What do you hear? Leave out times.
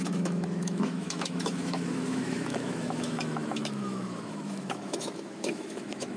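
Vehicle engines running nearby, their pitch rising and falling, under scattered small clicks and rattles as a headlamp bulb, its cardboard box and the headlight's socket and wire clip are handled.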